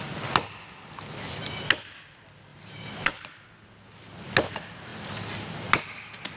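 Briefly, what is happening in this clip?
Axe chopping into the trunk of a gum tree being felled.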